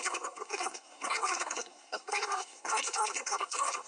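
A small animal calling in repeated bursts, each lasting about a third of a second to a second, with short gaps between them.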